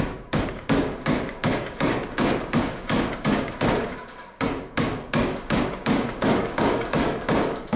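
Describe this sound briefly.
Hammer driving half-inch cable staples into a wooden gate frame to hold down wire mesh.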